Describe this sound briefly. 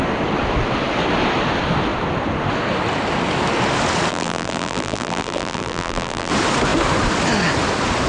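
Rushing whitewater of a muddy river running high after heavy rain, heard close up from a packraft in the rapids, with low buffeting on the camera microphone.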